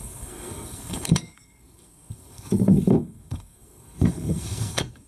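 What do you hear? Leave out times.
Cardboard box being handled, with a few dull thumps and knocks.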